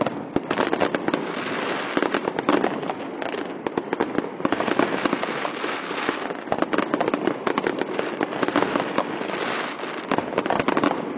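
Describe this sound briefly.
Fireworks display: a dense, continuous barrage of aerial shell bursts and crackling, with sharp reports following one another without pause.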